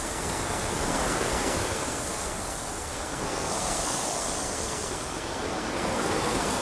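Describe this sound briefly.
Ocean surf washing onto a beach.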